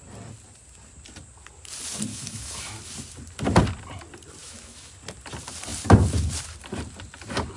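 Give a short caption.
Scattered knocks and thuds of plywood outhouse wall panels being pushed and shifted into place on a wooden floor deck, with footsteps on the boards.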